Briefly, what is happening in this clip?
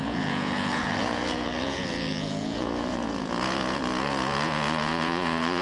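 A 250cc dirt bike's engine being ridden hard, its revs climbing and falling again and again as the throttle opens and closes.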